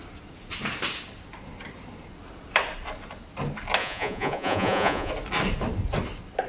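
A tailgate gas strut's plastic ball-socket end being worked by hand and pried with a small flat screwdriver to free it from its ball stud: scattered clicks and knocks, with a sharp click about two and a half seconds in and a stretch of scraping and rustling in the middle.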